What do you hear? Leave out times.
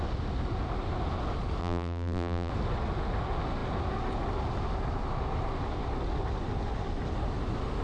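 Schwalbe Ice Spiker Pro studded mountain-bike tyres rolling downhill over packed snow: a steady rushing tyre noise with wind buffeting the microphone and a faint hum that drifts in pitch with speed.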